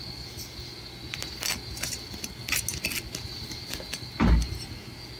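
Light scattered clicks and taps of multimeter test probes against a scooter engine's spark plug and ignition coil, with a dull thump late on.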